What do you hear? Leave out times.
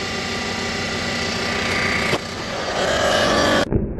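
Cylinder head resurfacing machine running and milling the deck of a Ford 4.6 V8 cylinder head, taking a cut of a couple thousandths to clean up nicks and a rough factory finish. A steady motor hum with several steady tones.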